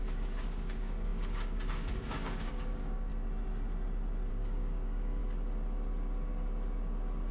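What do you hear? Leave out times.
Diesel engine of a land-clearing machine running steadily under load, with clanks and scrapes at intervals as the machine pulls debris off an old wire fence.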